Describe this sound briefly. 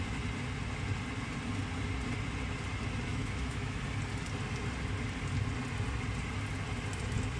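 Breaded fish fillets frying in oil in a pan: a steady sizzle full of fine crackles, over a steady low rumble.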